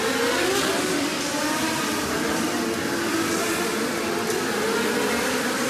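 Loud motorsport engines revving, their pitch swinging up and down continuously as the vehicles are driven hard on the dirt track.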